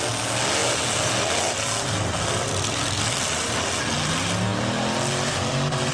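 Demolition-derby pickup trucks' engines revving hard over a loud, steady wash of engine noise, one engine's pitch climbing about four seconds in.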